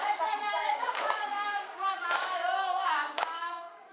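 A group of women singing together, with hand claps keeping time: a strong clap about once a second.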